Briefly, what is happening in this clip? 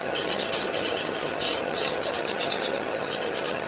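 Felt-tip marker colouring on cardstock.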